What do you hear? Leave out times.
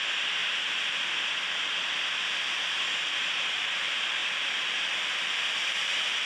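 Air Dolomiti Embraer 195 regional jet's turbofan engines at taxi power, a steady jet hiss.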